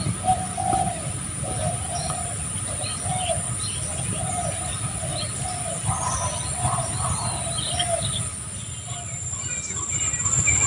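Birds calling: one repeats short notes in a steady string, about two a second, that stops near the end, with scattered higher chirps from others and a steady high whine underneath.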